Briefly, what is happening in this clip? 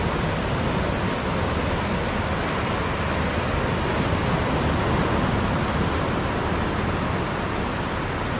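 Sea surf breaking and washing up a sandy beach in the rough monsoon season: a steady rush that swells and eases slowly.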